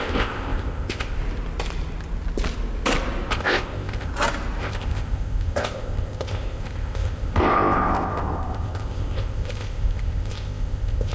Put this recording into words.
Aus der Serie "Immobilien & Verbrechen": Abriss in Progress - Was ist von den Künstlerateliers und dem beliebten Club geblieben? Keywords: Gentrifizierung, St. Pauli, SKAM, Mojo, Tanzende Türme, Teherani, Strabag, Züblin